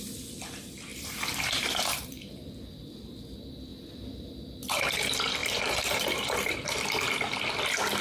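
Milk pouring and splashing into a saucepan of semolina and sugar: a short pour at the start, then a louder, longer pour from about four and a half seconds in that stops suddenly just before the end.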